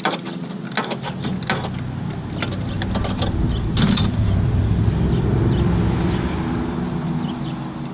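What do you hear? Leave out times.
Craftsman socket-wrench ratchet clicking in irregular runs as a brake master cylinder mounting bolt is worked loose.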